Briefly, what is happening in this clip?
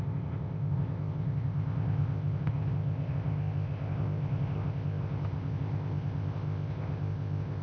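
2013 Friedrich Kuhl 14,000 BTU window air conditioner running with a steady low hum.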